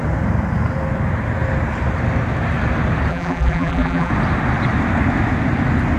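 Steady low rumble of outdoor ambient noise with no distinct event.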